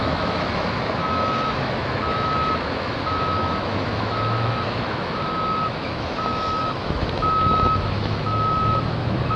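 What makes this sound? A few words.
backup alarm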